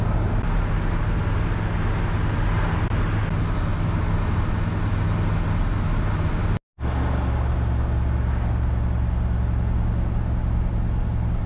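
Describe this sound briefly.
Steady engine and tyre drone inside a car's cabin while driving at highway speed.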